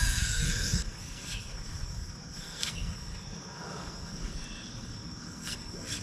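A cast with a baitcasting rod: a swish, then the reel's spool whirring and falling in pitch as line pays out for about a second and a half before it stops. Low wind rumble follows, with a few faint clicks as the lure is worked back.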